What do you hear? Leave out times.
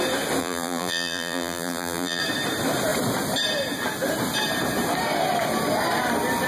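Excursion train rolling across a trestle.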